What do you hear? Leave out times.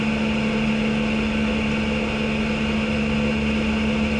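Steady flight-deck noise of an Airbus A319 in flight: rushing air and ventilation with a constant hum, unchanging throughout.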